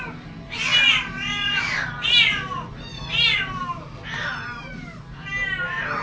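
Champagne Burmese kittens meowing over and over, about one high meow a second, most calls falling in pitch.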